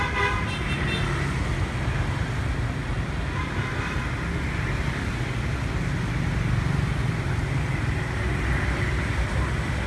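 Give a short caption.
Night street traffic heard from a moving vehicle: a steady low engine and road rumble.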